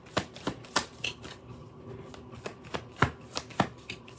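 A deck of tarot cards being shuffled hand to hand: a run of irregular sharp card snaps, a few each second, the loudest about a second in and near the end.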